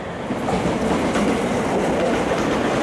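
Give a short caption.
Navy-blue Sotetsu (Sagami Railway) electric train running past, with steady wheel-on-rail rumble and clickety-clack over the rail joints.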